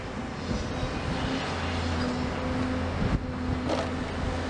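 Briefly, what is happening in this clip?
Tracked demolition excavator running steadily while its grab clatters and scrapes through brick rubble.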